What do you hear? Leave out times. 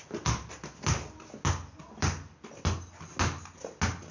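A football being struck and bouncing again and again.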